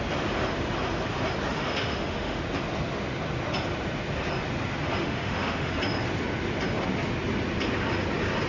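Veneer peeling line running: the rotary peeling lathe and its belt-and-roller conveyor keep up a steady mechanical din while peeling 0.3 mm face and back veneer, with a sharp click about every two seconds.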